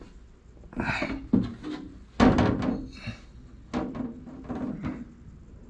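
A clear panel being fitted back onto a wooden display box: a series of knocks, scrapes and rattles as the sheet bumps and slides against the wooden frame, the loudest a knock about two and a half seconds in.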